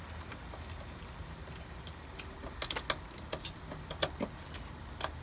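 Phillips screwdriver turning the small screws of a Hondata 4-bar MAP sensor into the throttle body: faint scattered clicks and scrapes, bunched up around the middle.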